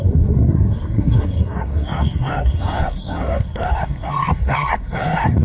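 Ten-day-old Olde English Bulldogge puppy whimpering: short high squeals that rise and fall in pitch come about twice a second from about one and a half seconds in, growing louder. A low rumbling noise comes before them.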